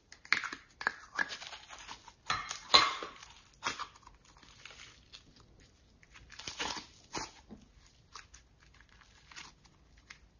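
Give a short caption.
Hands working a plastic toy container and the foam clay inside it: irregular clicks as the plastic parts are pulled and twisted apart, and soft crackling and tearing as the beaded foam clay is pulled out and broken apart.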